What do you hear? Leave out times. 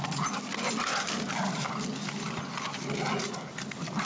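A Rottweiler and a Rottweiler–English bull terrier cross play-fighting: dog noises with quick irregular scuffles and clicks.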